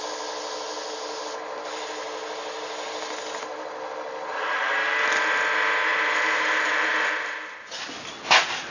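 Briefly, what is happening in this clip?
Wood lathe running with a steady motor hum as a bocote pen blank spins on the mandrel.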